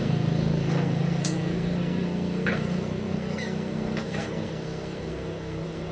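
A small engine running steadily at an even pitch, slowly getting a little quieter, with a few light clicks over it.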